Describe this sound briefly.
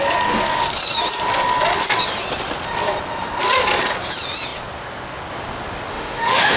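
Axial AX-10 RC rock crawler's electric motor and gearbox whining in short stop-start bursts, the pitch rising and falling with the throttle as it climbs over paving stones, with occasional knocks of tyres and chassis on stone.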